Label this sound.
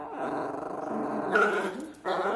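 dog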